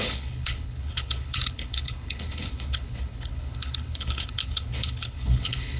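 Small, irregular clicks and taps of plastic and metal parts being handled and fitted into a polymer Glock-pattern pistol frame, with two sharper clicks in the first couple of seconds.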